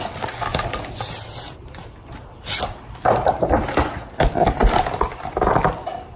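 A hardcover picture book being handled: a run of soft knocks, taps and paper rustles as it is moved and held up close, starting about two and a half seconds in.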